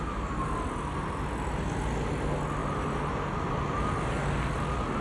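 Emergency-vehicle siren on a slow wail, its pitch falling over about two seconds and then rising again, over steady city traffic noise.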